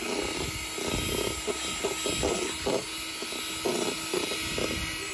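Electric hand mixer running steadily, its twin beaters whipping egg whites into a foam in a bowl.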